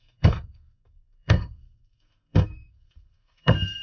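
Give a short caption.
Mallet striking the steel ring gear of a Ford Fiesta ST differential to drive it off the carrier.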